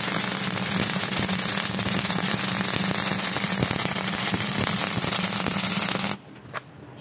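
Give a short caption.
Electric arc welding.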